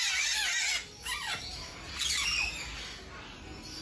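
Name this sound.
parrot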